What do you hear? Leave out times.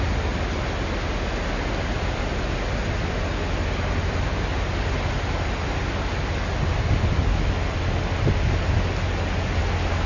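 Heavy rain pouring down in a steady, loud hiss, with a low rumble underneath.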